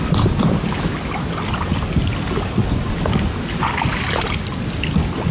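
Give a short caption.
Water sloshing and splashing as people wade thigh-deep through a river hauling a net.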